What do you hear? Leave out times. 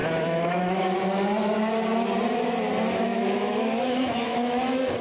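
IndyCar race cars' twin-turbo V6 engines accelerating past, one after another with no gap: each engine's pitch climbs and drops sharply at every upshift, several cars overlapping.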